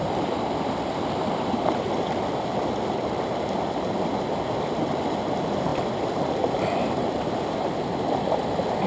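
Small fast-flowing stream rushing over a shallow riffle: a steady, even rush of water.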